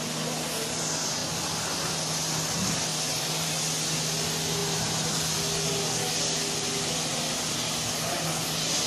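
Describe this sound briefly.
Pressure-washer wand spraying a steady jet of water over a foam-covered car body to rinse it off, over a steady motor hum.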